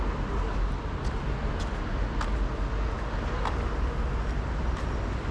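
Steady low rumble of city road traffic, with a few faint ticks.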